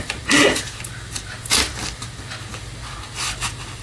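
A deck of tarot cards being shuffled by hand: a few short sliding rubs of card against card. The loudest comes about half a second in and another just before two seconds, with softer handling after.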